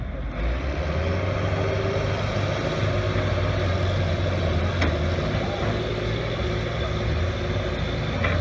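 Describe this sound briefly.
Large tractor diesel engines running hard under load in a tug of war, with tyres churning.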